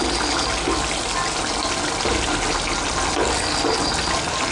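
Fish curry bubbling in a nonstick kadai over high heat while chopped coriander is stirred in with a spatula, which clicks and scrapes against the pan a few times.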